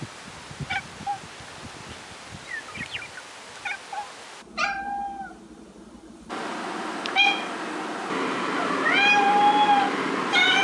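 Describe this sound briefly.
Maine Coon cat meowing over and over.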